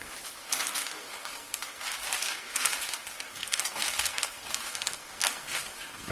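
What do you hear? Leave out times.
Clear plastic evidence bags crinkling and rustling as they are handled with gloved hands, in short irregular bursts.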